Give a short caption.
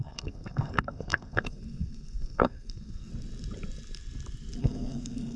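Underwater sound picked up by a diving camera: a low, steady water rush with irregular sharp clicks and knocks scattered through it.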